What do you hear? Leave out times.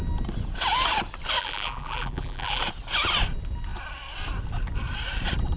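Radio-controlled rock crawler's electric motor and geared drivetrain whining in short stop-start bursts, the pitch rising and falling with the throttle as it climbs over rocks.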